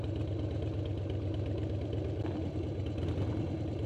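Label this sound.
motorcycle engine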